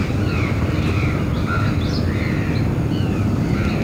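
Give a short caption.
Crows cawing over and over, several calling in quick succession.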